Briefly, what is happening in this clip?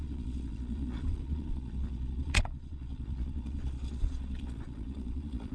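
Yamaha Ténéré 700 World Raid's parallel-twin engine running steadily as the bike is ridden along a trail.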